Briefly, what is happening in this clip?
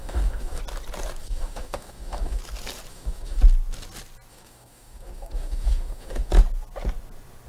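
Shrink-wrap being torn off a 2021 Panini Absolute football card box and the cardboard box opened and handled: irregular crinkling, rustling and light cardboard knocks.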